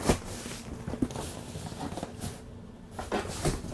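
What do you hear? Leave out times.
Trifold sofa bed being unfolded by hand: scattered clunks and knocks from the folding frame and cushions.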